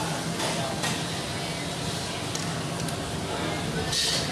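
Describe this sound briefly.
Background chatter and a steady low hum of a busy restaurant.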